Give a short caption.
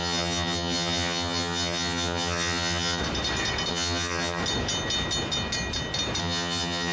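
Double-stack intermodal well cars rolling past a grade crossing, wheels clicking over the rail joints, while the crossing's Safetran mechanical bells ring steadily.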